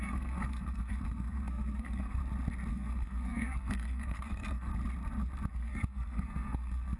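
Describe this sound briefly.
Mountain bike rolling fast over a frozen, crunchy dirt trail, heard through a GoPro as a steady low rumble of tyre noise and wind buffeting on the microphone, with scattered small knocks from the rough ground.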